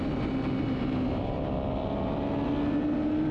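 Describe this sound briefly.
Racing motorcycle engine running hard and steady.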